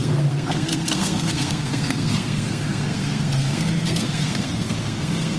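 A steady low motor hum runs under the window, with scattered light crackling rustles over it.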